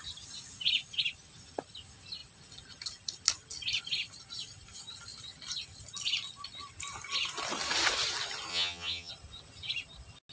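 Small birds chirping in short, high calls repeated throughout, with a couple of faint clicks and a brief swell of rustling noise about seven and a half seconds in.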